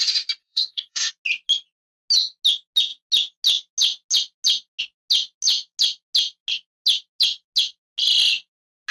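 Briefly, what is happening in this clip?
Long-tailed shrike calling.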